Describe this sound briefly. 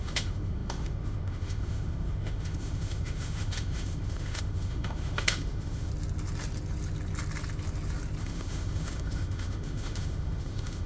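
Small cardboard packaging handled and opened by hand: a few scattered taps and clicks of box and tray.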